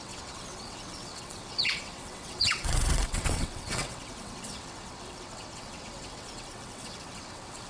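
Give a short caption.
Eurasian tree sparrows pecking seed from a plastic feeder tub: scattered faint taps and seed rattles.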